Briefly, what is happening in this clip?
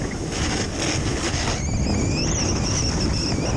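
Wind rushing over the microphone during a fast downhill run on snow, with the hiss and scrape of sliding over the snow surface. The noise rises and falls with the turns.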